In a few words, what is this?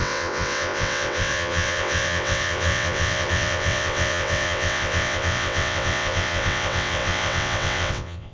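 riding mower engine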